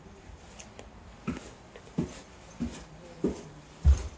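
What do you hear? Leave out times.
Footsteps going down a wooden staircase.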